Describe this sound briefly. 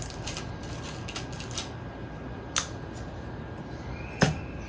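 Small, clicky handling sounds of a plastic dessert cup being opened: the clear snap-on cover is worked off, and the sealed lid crinkles as it is peeled back. Scattered sharp clicks and short crinkling spells come throughout.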